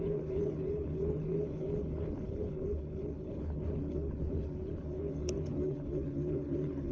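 Steady low rumble of a bicycle rolling along a paved street, its tyres on the asphalt, with wind on the microphone and a hum that wavers up and down regularly. A brief sharp click about five and a half seconds in.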